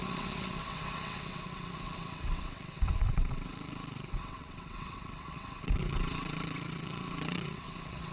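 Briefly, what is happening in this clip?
Dirt bike engine running at speed along a rough dirt track, its pitch rising and falling with the throttle.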